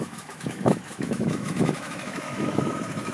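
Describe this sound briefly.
Outboard motor of a small open boat running, with short irregular knocks throughout.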